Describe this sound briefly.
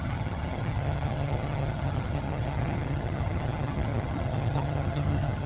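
Diesel engine of a Komatsu tracked hydraulic excavator running steadily, a low drone.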